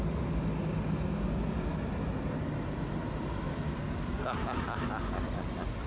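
Steady outdoor city background noise, with a man laughing in a few short bursts about four and a half seconds in.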